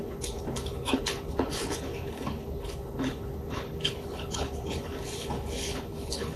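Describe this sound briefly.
Eating by hand from brass plates: fingers mixing rice and dal against the metal and chewing, heard as a scatter of small clicks and squishes.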